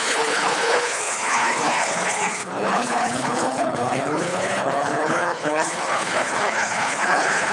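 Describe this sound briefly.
Several standard-class racing cars' engines running hard on a dirt track, their pitch rising and falling as they rev and lift off, overlapping continuously.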